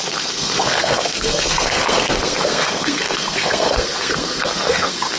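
Water lapping and trickling against the hull of a small boat, probably a kayak, with small irregular ticks and clicks throughout.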